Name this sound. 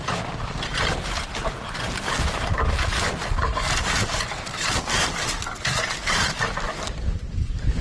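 vegetation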